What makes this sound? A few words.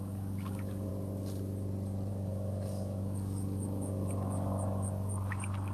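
machine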